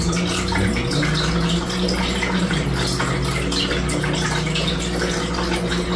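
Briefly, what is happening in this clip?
Aquarium filter trickling and splashing water at the tank's surface, with a steady low hum underneath.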